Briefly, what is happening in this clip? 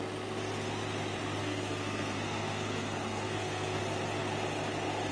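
A 1940s Ford tractor's four-cylinder engine running at a steady low speed. It grows slowly louder as the tractor draws near and pulls up close.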